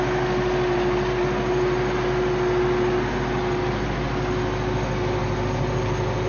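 Tractor engine running steadily while pulling a tillage implement, heard from inside the cab: a constant drone with a steady whine over it.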